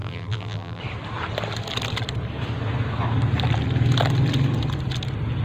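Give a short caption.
Hands crumbling wet sand-cement lumps underwater in a plastic basin: soft crackles and splashes as the mix breaks apart and the water is stirred. A steady low rumble runs beneath.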